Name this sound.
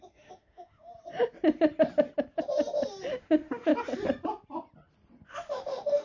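laughter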